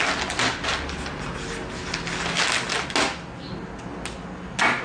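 Handling sounds at a wooden counter: pen and paper scratching and rustling, with three sharp knocks about a half, three, and four and a half seconds in.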